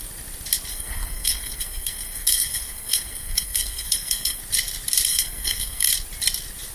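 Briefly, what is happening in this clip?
Irregular sharp mechanical clicks and ticks, some coming in quick clusters, over a steady low rumble.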